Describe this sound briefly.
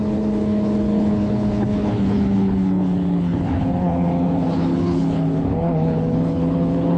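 Suzuki GSX-R600 sportbike's inline-four engine idling.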